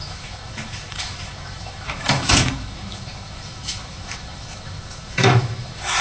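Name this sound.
door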